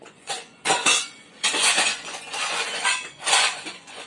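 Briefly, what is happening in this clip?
A metal spoon scraping and clinking against a vessel in irregular bursts of rapid clicks and scrapes, with quiet gaps between them.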